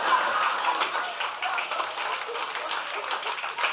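Audience applauding, a dense patter of many hands that slowly dies down.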